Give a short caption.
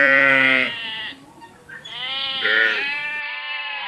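Sheep bleating several times in loud calls.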